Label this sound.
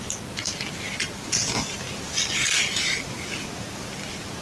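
rhinestone trim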